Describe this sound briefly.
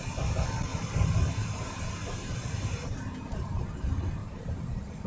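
Steady low engine and road rumble inside the cab of a vehicle cruising on a highway.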